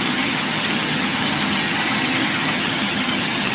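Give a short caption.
CNC laser cutter running: a steady fan-like hum and hiss, with thin high whines that come and go in stretches as the cutting head moves over the sheet.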